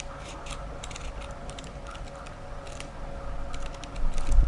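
Pages of a thick paper instruction manual being flipped through: a scattered string of light ticks and rustles, with a low muffled rumble of handling near the end.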